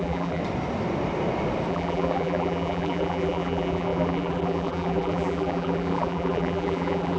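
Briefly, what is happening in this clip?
Metro train running through a tunnel, heard from inside the carriage: a steady loud rumble and rush of wheels on rails.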